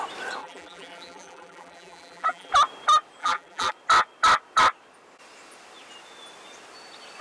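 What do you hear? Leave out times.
Wild turkey calling.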